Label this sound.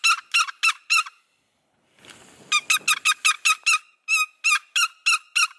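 turkey call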